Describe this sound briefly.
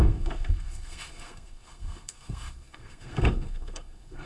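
Irregular knocks, clunks and rubbing as the plastic-framed, copper-wound stator of an LG direct-drive washer motor is handled and worked off at the back of the tub.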